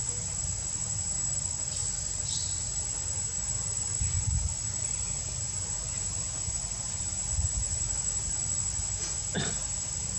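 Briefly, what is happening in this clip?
Insects chirring in a steady, unbroken high-pitched drone.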